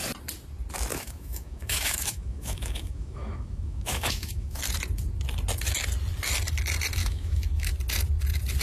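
Crisp breaded fried chicken nuggets and a tortilla being handled: a run of irregular crackly crunches and scrapes.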